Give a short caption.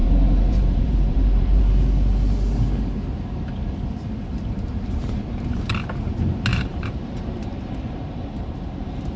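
Car engine and road noise heard from inside the cabin while driving slowly, with a few sharp clicks and rattles.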